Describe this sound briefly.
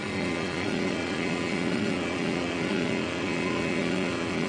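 Bench grinder motor with a red buffing wheel running steadily, humming, with a hiss as a plastic car headlight lens is polished against the wheel.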